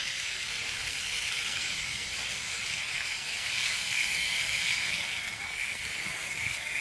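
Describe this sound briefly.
Homemade RC 4x4 truck on 3D-printed skis driving through snow.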